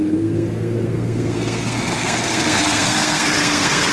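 Four-wheel-drive vehicle's engine droning steadily while driving, with a rushing noise that grows louder from about one and a half seconds in.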